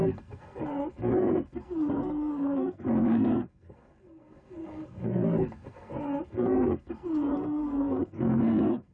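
Rhinoceros calls: a run of short, deep bellowing grunts with one longer held call, then the same run again about four and a half seconds later as a repeating sound loop.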